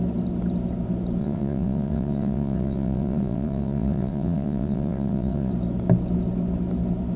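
Steady underwater hum and water churn inside an aquarium, heard through a GoPro's waterproof housing, with a single sharp knock about two-thirds of the way through.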